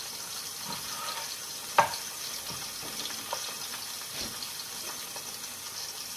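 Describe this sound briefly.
Kitchen knife knocking on a wooden cutting board a few times while slicing octopus.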